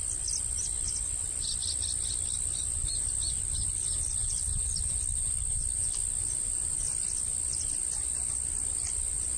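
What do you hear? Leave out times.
Steady, unbroken high trill of an insect chorus such as crickets, with a low rumble underneath and scattered short bird chirps.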